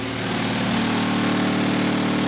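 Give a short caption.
Sixteen car subwoofers driven with a 38 Hz test tone at about 750 watts for a power test.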